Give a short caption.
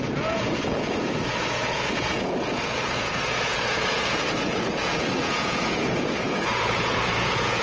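Farm tractor's diesel engine running while it pulls a seed planter during sowing.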